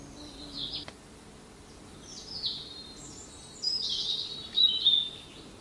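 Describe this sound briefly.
Wild birds chirping and calling now and then, in short high phrases over a quiet woodland background.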